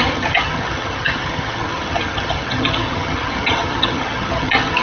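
About nine faint, irregularly spaced clicks from a computer keyboard: single keystrokes while text is being edited.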